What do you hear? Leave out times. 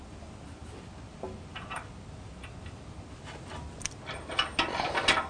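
Bolts with lock washers and flat washers being threaded by hand into the nut plates of a steel bumper bracket.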